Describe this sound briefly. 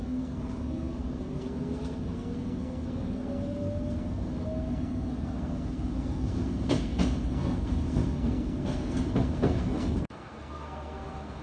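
Kyoto Municipal Subway 10 series train pulling away from a station, heard from inside the car: a steady hum with a motor whine that rises in pitch as it accelerates, growing louder, with clicks of the wheels over rail joints.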